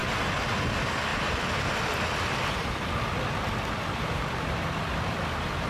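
Steady engine noise from motor vehicles, an even rumble and hiss with no distinct events.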